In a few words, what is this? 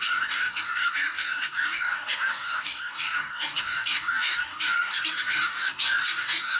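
guinea fowl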